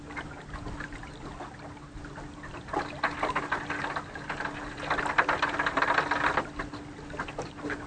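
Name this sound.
trolling motor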